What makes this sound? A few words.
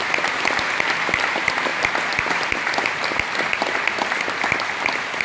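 applause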